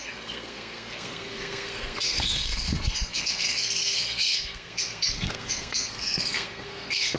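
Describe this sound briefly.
A flock of small caged birds chirping busily in quick, short, high calls, with wings fluttering now and then.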